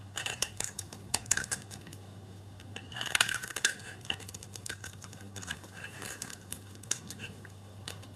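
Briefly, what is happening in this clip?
Utility knife blade shaving dry, green-painted soap.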